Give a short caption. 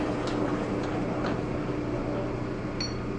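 Metalworking machine's motor and gear drive running steadily with a whine.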